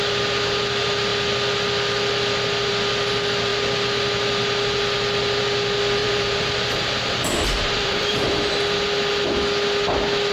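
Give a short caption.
Steady electric hum and whine of a running pottery wheel.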